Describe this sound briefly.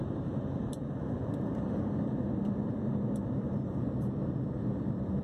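Steady cabin noise of a jet airliner in flight on descent: a dense rush of engine and airflow noise.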